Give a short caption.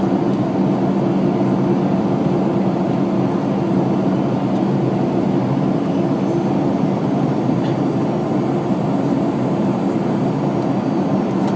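Airliner cabin noise on the descent to landing: a steady drone of engines and rushing air with a low hum underneath.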